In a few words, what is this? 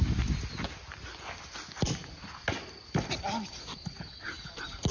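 football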